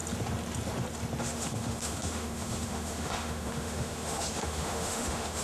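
Hoofbeats of a cantering pinto horse on grass: a run of irregular thuds and knocks.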